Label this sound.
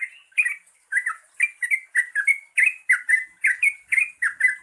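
bulbul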